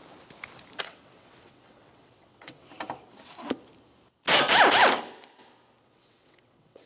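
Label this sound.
ratchet wrench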